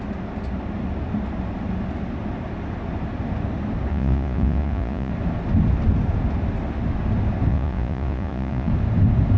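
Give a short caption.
Train running noise heard from inside a moving couchette car.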